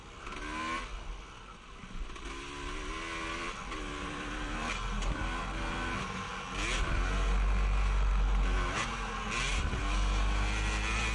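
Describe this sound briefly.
An off-road vehicle engine revving up and down over and over as it is ridden.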